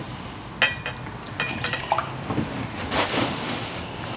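Whisky poured from a small glass into a tasting glass, with glassware clinking several times. The loudest is a sharp glass clink with a brief ringing tone near the end.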